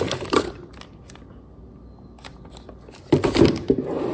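Clear plastic packaging of a ratcheting wrench set crinkling as a hand handles it, followed about three and a half seconds in by a loud thump.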